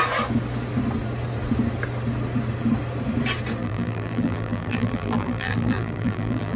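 Ribeye steaks sizzling in butter in a cast-iron skillet while metal tongs turn them, clicking sharply against the pan about five times. A steady low hum runs underneath.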